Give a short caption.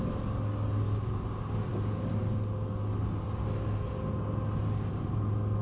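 Outboard motor on an open fiberglass skiff running steadily at cruising speed, a constant low drone, with water rushing along the hull.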